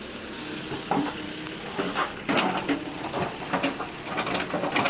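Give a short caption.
Excavator engine running steadily while its bucket scrapes soil and tears out dry brush.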